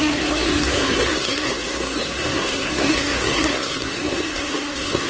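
Electric hand mixer running at a steady speed, its beaters working almond flour into a batter of creamed butter and eggs; the motor winds down and stops near the end.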